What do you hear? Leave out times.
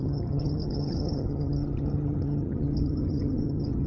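Steady low hum of a distant engine under wind rumbling on the microphone, with a thin high-pitched whine running steadily over it.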